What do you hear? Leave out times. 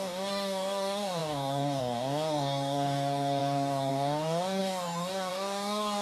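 Chainsaw at full throttle cutting a notch into a large tree trunk.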